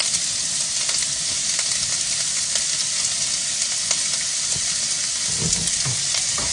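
Vegetables sizzling steadily in a frying pan on a gas hob, with a spatula clicking and scraping against the pan as they are stirred. A few dull knocks come about five and a half seconds in.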